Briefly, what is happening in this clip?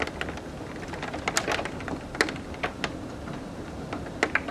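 Light rain pattering on a window, heard from inside: many small, irregular drop ticks over a soft, steady hiss.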